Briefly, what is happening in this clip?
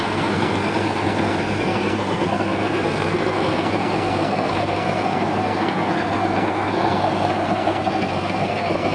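Sonalika DI-750III tractor's diesel engine running steadily under load while it pulls a rotavator, whose blades churn dry soil.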